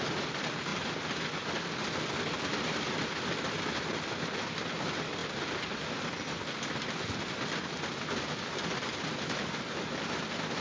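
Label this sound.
rain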